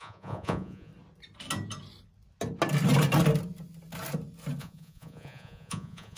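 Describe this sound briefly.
A series of knocks and clatters from objects being handled.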